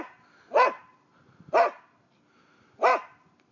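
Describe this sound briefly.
A dog barking aggressively.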